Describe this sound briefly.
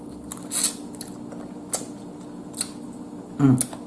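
Close-up mouth sounds of someone eating steamed blue crab.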